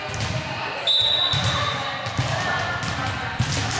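A volleyball being hit and bouncing on a gym floor: several sharp smacks echoing in a large hall, with players' voices. A steady high-pitched tone starts about a second in and lasts about a second.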